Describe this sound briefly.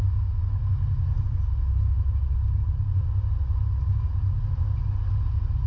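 A vehicle's steady low rumble while underway, with a faint, thin, steady higher tone over it.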